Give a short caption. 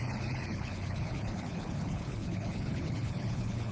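Tracked armoured military vehicle driving past: a steady engine drone with a low hum and broad rumbling noise that holds throughout.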